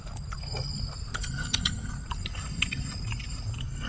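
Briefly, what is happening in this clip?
Crunchy chewing and biting of raw vegetables, close up, as many small crisp clicks over a steady low rumble.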